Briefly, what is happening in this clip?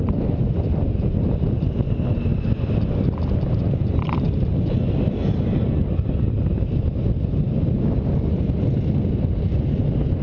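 Steady wind rush and road rumble on the microphone of a bicycle-mounted camera while riding.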